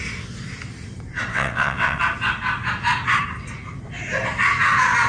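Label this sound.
human voice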